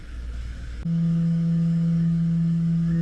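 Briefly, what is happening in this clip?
CNC vertical milling machine cutting a metal plate under flood coolant: a hiss of coolant spray over a low, wavering rumble.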